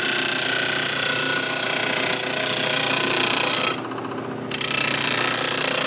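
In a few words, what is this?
disc sander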